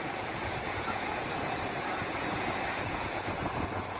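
Waves breaking and washing up a sandy beach: a steady rush of surf.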